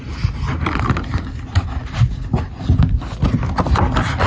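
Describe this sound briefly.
A large paper page in a metal ring binder being turned over by hand: stiff paper rustling and sliding.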